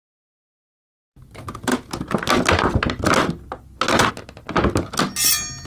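Homemade foley for a kitchen knife slicing around a hand grenade: a run of knocks and scrapes starting about one and a half seconds in, ending with a short metallic ring.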